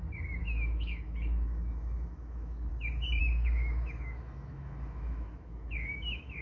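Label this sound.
bird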